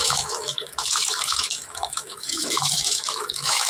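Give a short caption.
Rice being tipped from a steel bowl into a steel pot of boiling water: irregular splashing and pouring, with sharp knocks of the steel bowl against the pot.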